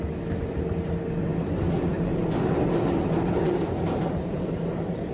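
R188 subway train running at speed through a tunnel, heard from inside the car: a steady rumble of wheels on rail with a low traction-motor hum. A higher hum drops out about a second in.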